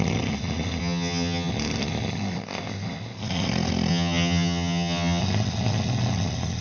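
A person snoring: two long, low snores of about three and a half seconds each, the second starting about three and a half seconds in.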